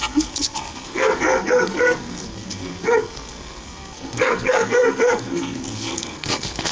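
Puppies barking and yipping in quick runs of several short barks, four runs in all with pauses between.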